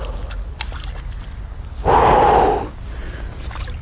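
A man's loud, breathy gasp lasting just under a second, about two seconds in, with a few faint clicks before it.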